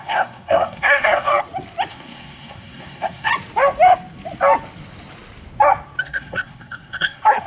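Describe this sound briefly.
A pack of beagles baying while running a rabbit's trail.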